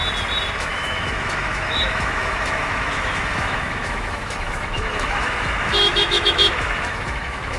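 Busy street traffic at a standstill: vehicle engines running with steady traffic rumble. Short horn toots sound near the start and about two seconds in, and a rapid pulsing horn sounds for under a second about six seconds in.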